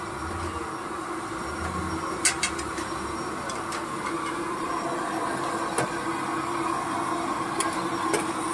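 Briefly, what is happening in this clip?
Steady roar and hum of a gas stove burner under the tea kettles.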